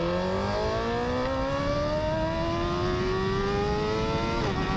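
Sport motorcycle engine accelerating hard in one gear, its pitch climbing steadily for about four and a half seconds, then a quick upshift near the end drops the revs before they climb again. Wind rushes on the microphone underneath.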